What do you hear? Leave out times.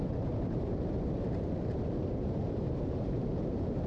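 Steady rush of wind and road noise from a motorcycle cruising at speed on a paved road, wind buffeting the camera's microphone, with no distinct engine note standing out.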